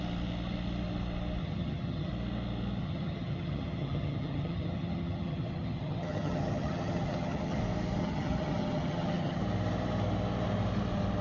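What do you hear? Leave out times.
MultiOne mini loader's engine running steadily under load as it drives a front-mounted mower attachment cutting grass.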